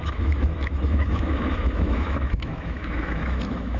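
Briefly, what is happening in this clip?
Seawater rushing and splashing over a surfboard-mounted action camera as the board rides a breaking wave, with water and wind buffeting the microphone into a heavy low rumble.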